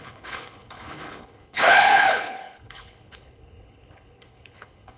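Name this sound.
electric motor fan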